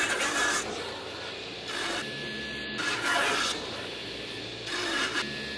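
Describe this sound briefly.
Walnut strip scraping and rubbing along the table saw's table and fence in four short strokes as it is pushed through and drawn back, with a faint steady high tone between the strokes.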